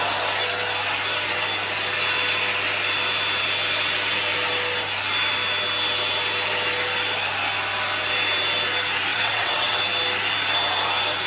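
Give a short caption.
Toni & Guy hot-air volumiser brush running, a steady rush of air with a faint steady whine, as it is drawn through long hair.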